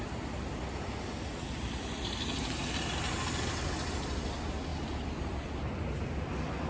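Street traffic noise: a steady rumble of passing cars and other vehicles.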